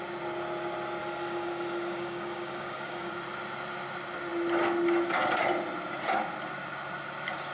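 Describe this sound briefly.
Komatsu PC160LC hydraulic excavator running steadily while it digs, its diesel engine and hydraulics humming throughout. Sharp metallic clanks and knocks from the bucket and arm are heard now and then.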